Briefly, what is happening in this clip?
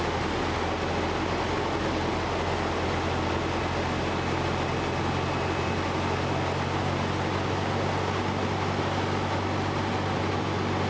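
Single-engine light propeller plane's piston engine and propeller droning steadily, heard from inside the cockpit, on approach to land.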